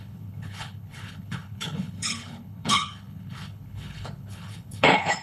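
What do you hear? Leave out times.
Steel kitchenware clinking and clattering: tongs, a flat iron griddle and a steel plate knocked together as flatbreads are lifted off the griddle and stacked on the plate, in a string of separate sharp clinks, a few louder than the rest.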